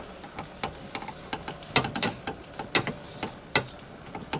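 Irregular metallic clicks and taps of a T-handle socket wrench turning on a nut inside the tailgate, tightening the rear spoiler's fastening. A few sharper clicks stand out about two and three seconds in.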